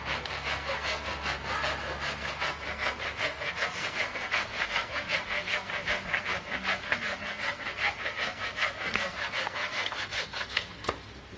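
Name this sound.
rasping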